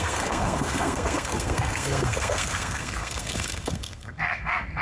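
Water sloshing and splashing among the duck decoys. Near the end comes a quick run of duck quacks, about five a second.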